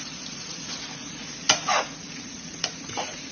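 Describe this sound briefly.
Food sizzling in hot oil in a pan while being stirred.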